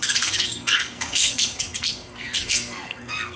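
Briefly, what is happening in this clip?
Budgerigars chirping and squawking.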